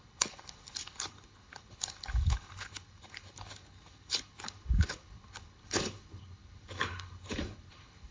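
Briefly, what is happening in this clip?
Thin clear plastic clay containers crinkling and snapping in the hands as soft modeling clay is pried and peeled out of them: irregular short crackles, a few sharper snaps among them.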